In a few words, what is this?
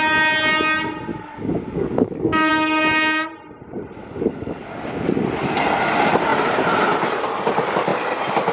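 train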